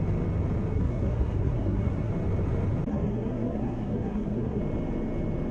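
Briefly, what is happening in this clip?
Helicopter engine and rotor noise heard inside the cabin: a loud, steady drone with a faint high whine.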